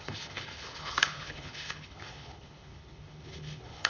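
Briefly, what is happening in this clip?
A sheet of A4 paper rustling and crackling as it is folded diagonally and the crease pressed flat by hand, with a few sharp crackles.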